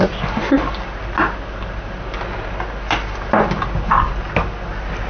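A metal spoon tapping and scraping against a plastic tub while pressing thick beetroot purée over an egg: a handful of separate short clicks at irregular intervals.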